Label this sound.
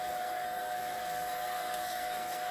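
pressure washer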